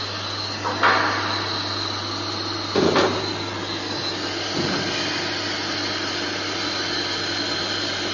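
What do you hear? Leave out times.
Hands working on the metal fittings and pneumatic air tubes of a tube-filling and sealing machine: a few short knocks and clicks.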